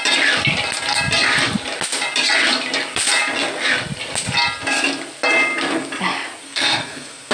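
A metal spatula stirs and scrapes fried peanuts around a wok, with repeated clinks of metal on metal and rattling nuts. The peanuts are cooked brown and the heat is off. The stirring stops near the end.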